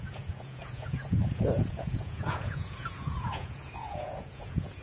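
Chickens clucking: a handful of short calls spread over a few seconds, over a low steady hum.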